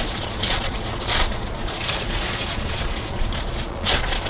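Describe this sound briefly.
Foil trading-card pack wrappers being torn open and crinkled, a faint run of scattered crackles.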